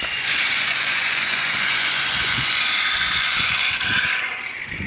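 RC speed-run car's brushless electric motor whining at full throttle as the car rushes past on a speed pass clocked at 125 mph. The high whine builds, holds loud, then fades away near the end.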